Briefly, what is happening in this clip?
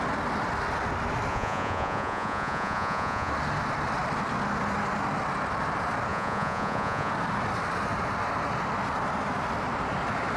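Steady rolling noise of electric passenger trains passing on the tracks, blended with road traffic hum, with no horn or separate clanks standing out.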